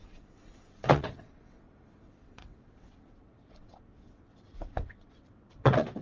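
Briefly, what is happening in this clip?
Small cardboard trading-card box being handled and opened by hand.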